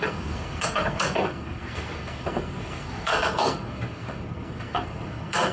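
Metal hand tool clinking against the metal parts inside an espresso machine's frame, as three pairs of sharp clinks about two seconds apart.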